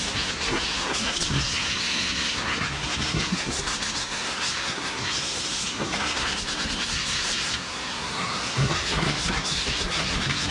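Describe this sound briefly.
High-velocity pet dryer blowing air through its hose nozzle onto a freshly bathed dog's coat, a steady loud rushing hiss.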